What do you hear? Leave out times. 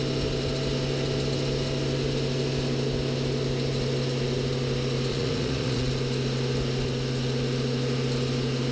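A 1971 American LaFrance Aero Chief fire truck's engine running steadily at road speed, heard from inside the cab as an even drone with road and wind noise.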